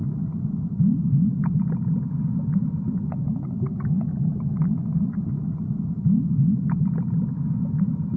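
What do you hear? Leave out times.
Steady, low underwater rumble of aquarium water.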